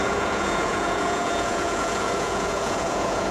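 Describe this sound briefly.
Norfolk Southern freight train passing.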